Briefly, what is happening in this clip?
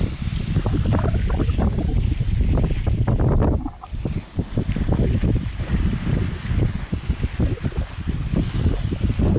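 Wind buffeting the microphone in gusts over small waves lapping and splashing against shoreline rocks.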